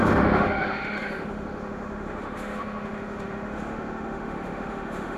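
Compact tractor engine just after starting: loud for about a second as it catches and revs, then settling to a steady idle.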